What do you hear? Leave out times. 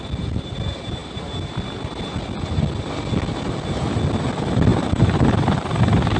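CH-53E Super Stallion helicopter hovering low overhead.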